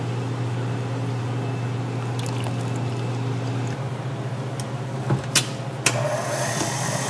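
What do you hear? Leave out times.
A couple of clicks.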